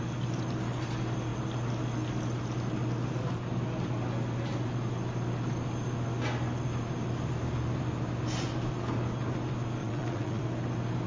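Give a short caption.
Automatic bottle-filling machinery running: a steady low hum with a thin high whine over it, and a few sharp clicks scattered through.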